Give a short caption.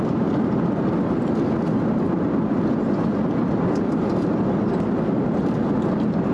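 Jet airliner cabin noise in cruise flight: a loud, steady, deep rushing roar that does not change.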